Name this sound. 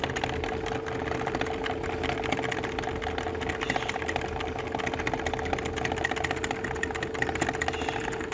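meat grinder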